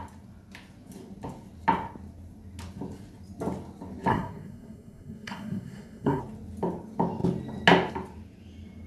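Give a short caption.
Irregular clinks and knocks of metal kitchen utensils and pots, about a dozen.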